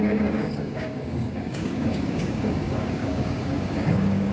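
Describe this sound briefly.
Vintage electric trams rolling past on street track, their steel wheels running on the rails, mixed with city traffic.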